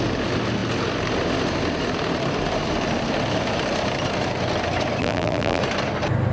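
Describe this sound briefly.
Tanks on the move, a loud continuous mechanical noise.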